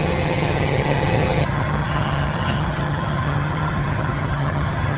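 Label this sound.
tractor engine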